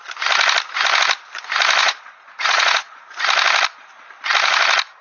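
Airsoft guns firing on full auto: six short bursts of rapid shots, each about half a second long and coming roughly every three-quarters of a second.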